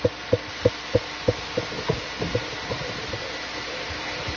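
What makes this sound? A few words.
humming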